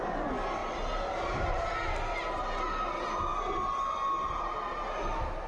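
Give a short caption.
Boxing crowd cheering and shouting, many voices at once.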